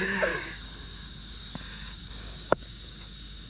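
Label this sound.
outdoor ambience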